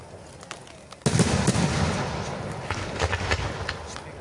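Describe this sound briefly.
Aerial firework shells bursting.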